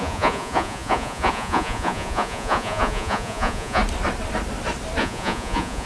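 Steam locomotive exhaust beats, faint and regular at about three a second, heard from a carriage of the train it is hauling.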